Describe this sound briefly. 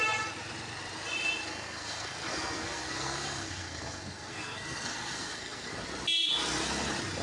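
Riding along a village road on a motorcycle: steady engine and road noise.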